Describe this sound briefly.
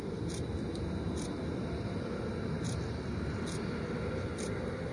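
A-10C Thunderbolt II's twin TF34 turbofan engines at takeoff power as the jet lifts off and climbs past: a heavy, steady rumble.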